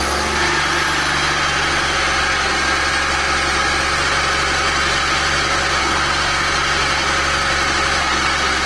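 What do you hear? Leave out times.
Case IH Magnum 310 tractor's six-cylinder diesel engine running, heard close to its exhaust stack.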